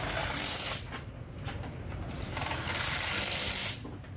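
Pneumatic impact wrench run in two bursts of about a second each, a hissing rattle, during a gearbox change on a rally car.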